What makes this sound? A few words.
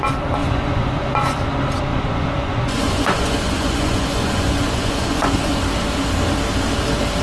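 spatula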